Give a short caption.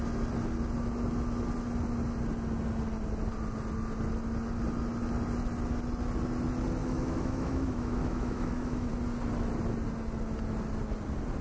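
Honda CBR sport bike's engine running at steady cruising revs, its pitch drifting gently up and down, over heavy wind rush on the microphone from highway speed.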